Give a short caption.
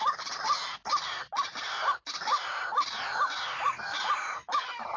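White-breasted waterhen calling.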